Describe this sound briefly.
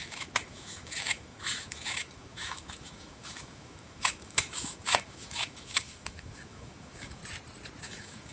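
Small scissors snipping through fur in many short cuts, with pauses between, and soft rustling as the fur is handled.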